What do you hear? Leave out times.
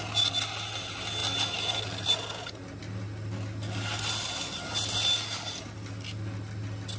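Bandsaw running with a steady motor hum while its blade cuts through the plastic frame of a factory car-door speaker.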